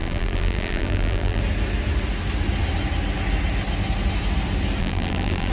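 An engine running at a steady speed: an even low drone with a hiss over it.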